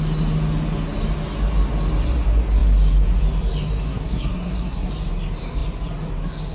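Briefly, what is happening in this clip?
Small birds chirping continuously.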